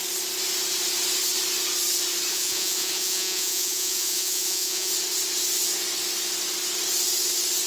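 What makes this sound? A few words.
spray gun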